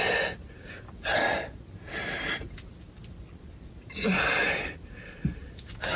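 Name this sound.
breathing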